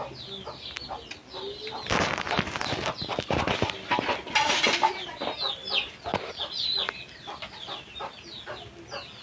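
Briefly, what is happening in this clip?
Fresh okra being cut with a small knife and the pieces dropped into an aluminium pot: a scattered series of sharp clicks and taps. Bird calls sound faintly in the background.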